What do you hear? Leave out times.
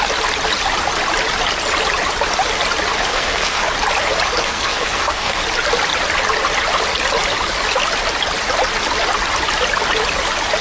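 Calm river water flowing steadily: an even rush of running water with many small trickles and splashes.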